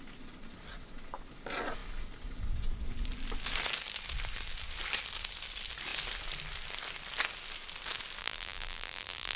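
Diced chicken frying in oil in a wide black wok, sizzling and crackling from about three seconds in. Before that come a few short knocks and rustles.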